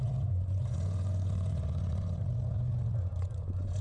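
Lifted Chevy pickup's engine running loud as the truck drives through mud, its pitch wavering and rising partway through as it revs.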